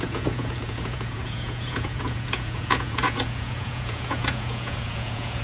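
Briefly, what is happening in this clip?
Small clicks and rattles of wiring and a small hand tool being handled inside the sheet-metal housing of a Fuji Spray Mini Mite 4 turbine.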